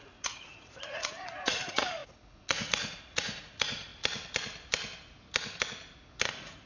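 A staged gunfight: a rapid string of sharp gunshots, irregularly spaced at about two a second, each with a short ringing tail.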